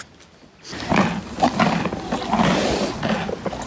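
A horse's muzzle right up against a phone's microphone: close-up breathing and snuffling, with the lips and whiskers rubbing and scraping on the phone. It starts suddenly about a second in after a single short click, and stays loud and busy.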